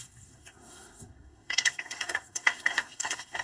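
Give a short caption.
Metal clicks and clinks of hand tools and bolts as the oil filter housing bolts on a BMW Z3 engine are tightened.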